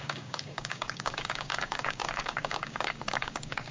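Paper sheets being handled and rustled close to a podium microphone, a quick irregular run of crinkling clicks.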